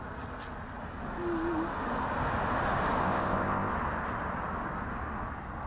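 A car passing on the street, its noise swelling to a peak about two and a half seconds in and then fading away.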